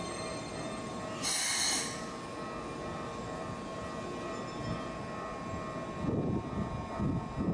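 Keikyu 1000-series electric train pulling into the platform and braking to a stop, with a steady whine of its running gear and brakes. A short, loud hiss comes about one and a half seconds in, and a few low rumbles come near the end.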